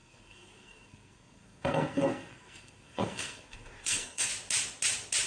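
Two dull knocks, then a gas stove's spark igniter clicking steadily at about three clicks a second, starting about three and a half seconds in, as the burner under the oil-filled karahi is lit.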